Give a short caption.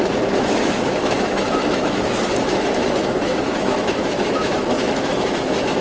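Roller conveyor of an egg-handling line running, its rods turning and eggs rolling and clicking against them in a steady, dense rattle.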